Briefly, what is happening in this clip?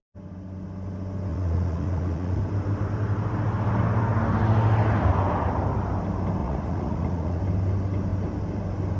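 Steady engine drone from the heavy machinery on a river excavation work boat carrying a Hitachi EX1100-based excavator, heard across the water.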